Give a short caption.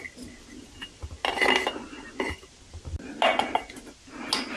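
Hand tools and metal engine parts clinking and knocking at irregular intervals as a motorcycle cylinder head is assembled and fitted by hand, some strikes ringing briefly.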